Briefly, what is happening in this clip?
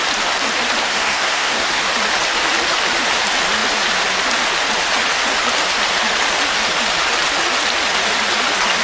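Steady rain falling, an even hiss with scattered drop ticks and a couple of sharper taps.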